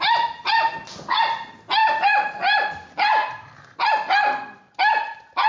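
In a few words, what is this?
dog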